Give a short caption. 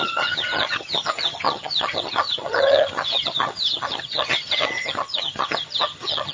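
Chickens clucking now and then, over a constant fast, high chirring in the background.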